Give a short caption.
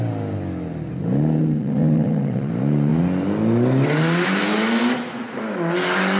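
A 345 whp Mitsubishi Lancer Evolution IX's turbocharged four-cylinder being revved again and again, each rev rising and falling in pitch, with short crackles between some revs.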